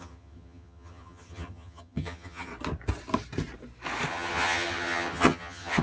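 Cardboard box and packaging being handled: scattered clicks and light scrapes, then a dense rustle of the foam end caps and wrapping as the server is lifted out, from about four seconds in to about six, with a couple of sharp knocks.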